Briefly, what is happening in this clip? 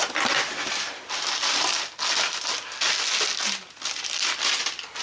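Packaging being unpacked by hand: irregular crinkling and rustling of a cardboard box, shredded-paper fill and a plastic bag.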